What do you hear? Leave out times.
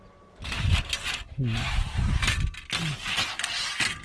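Motorhome power awning's electric motor running with a faint, steady hum as the awning rolls out.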